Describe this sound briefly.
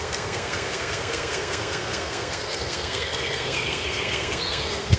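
Steady outdoor background noise with a low rumble.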